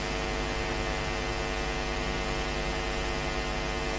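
Steady low electrical mains hum with a faint buzz, unchanging throughout.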